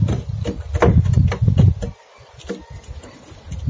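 A metal poker raking through burning charcoal in a steel mangal: a scatter of clinks and scrapes, mostly in the first two seconds, over a low rumble.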